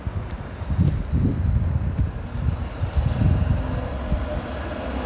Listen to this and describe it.
Soundscapes > Urban
A tram passing the recorder in a roundabout. The sound of the tram accelerating can be heard. Recorded on a Samsung Galaxy A54 5G. The recording was made during a windy and rainy afternoon in Tampere.